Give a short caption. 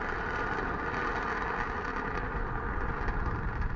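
Falcon 9 first stage's nine Merlin engines firing during ascent.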